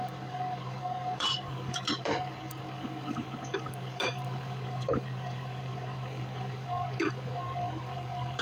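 Scattered light clinks and knocks of dishes, about eight short sharp sounds with a few bunched together near the end, over a steady low hum.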